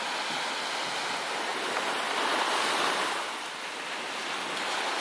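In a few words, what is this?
surf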